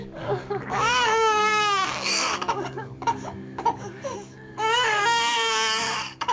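Newborn baby crying just after birth: two long, high wails of about a second and a half each, the first starting about half a second in and the second about four and a half seconds in.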